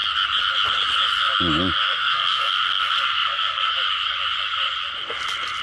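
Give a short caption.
Dense breeding chorus of many frogs calling at once: a steady, unbroken wall of fast pulsing croaks.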